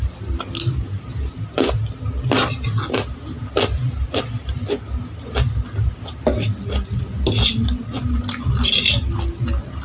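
Close-up chewing and crunching of carrot pieces, sharp crunches repeating about twice a second. There are a few clinks and a scrape of a fork on a ceramic plate, the loudest about seven and a half to eight and a half seconds in.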